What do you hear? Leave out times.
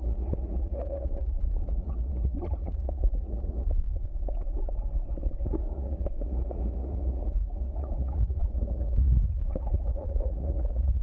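Muffled underwater sound picked up by a submerged camera: a steady low rumble of moving water with gurgling and a faint steady hum.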